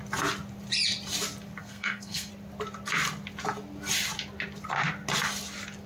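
Hands tossing and squeezing sliced capsicum, onion and dry spice powders in a metal mixing bowl: soft, irregular rustling strokes about twice a second.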